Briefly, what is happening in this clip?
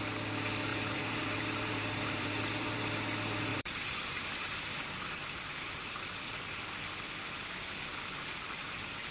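Steady hiss of a trail camera's recording.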